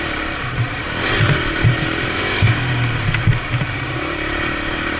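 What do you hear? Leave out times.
Dirt bike engine running under the rider as it climbs and falls in pitch with the throttle over a rough trail, with frequent short sharp knocks and clatter.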